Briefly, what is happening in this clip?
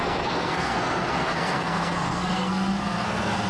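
A moving vehicle heard from inside: a steady rush of wind and road noise over the engine's low hum.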